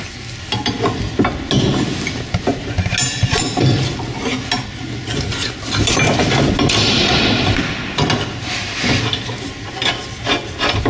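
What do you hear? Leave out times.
Ratchet wrench clicking as the tow-hitch mounting bolts are run in and tightened, with clinks and rubs of metal bolts and shims being handled.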